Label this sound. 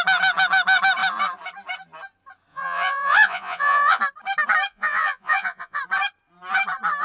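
geese and shotguns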